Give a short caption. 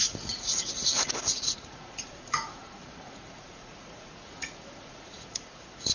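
Milk poured from a carton into a glass jug.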